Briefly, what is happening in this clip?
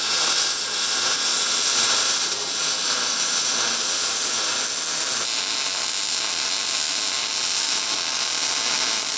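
MIG welder arc crackling and sizzling continuously as a long weld is run on steel tubing of the Lincoln Electric 210MP. The shielding-gas bottle has run empty, so the weld is being made without gas and comes out porous.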